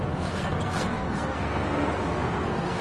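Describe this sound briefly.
Wet sponge scrubbing a limestone step in short strokes.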